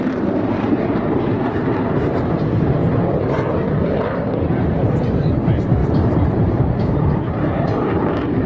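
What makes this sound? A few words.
jet engine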